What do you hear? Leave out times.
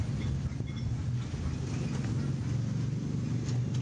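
A steady, loud, low engine hum, like a motor running close by.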